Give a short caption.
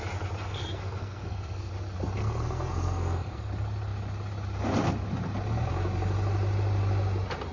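JCB 3DX backhoe loader's diesel engine running, its speed rising and falling as it works.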